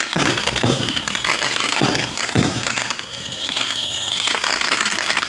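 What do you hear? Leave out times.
Fireworks display going off.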